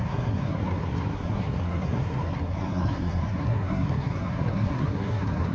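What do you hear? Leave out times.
Steady engine and road noise inside the cab of a Peugeot Boxer van cruising at highway speed, a low rumble with no change.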